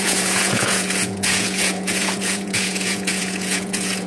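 Aluminium foil being crinkled and folded around a rack of ribs as they are wrapped, in irregular bursts of crackling.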